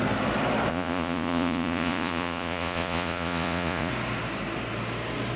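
Double-decker bus engine running as the bus pulls away and drives off. The engine drone and road noise are loudest about one and a half seconds in, then fade as it moves away.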